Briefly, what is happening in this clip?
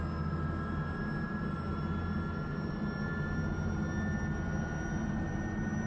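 Helicopter turbine engine running on the ground with a whine that climbs slowly and steadily in pitch, over a low rumble: the engine and rotor spooling up before lift-off.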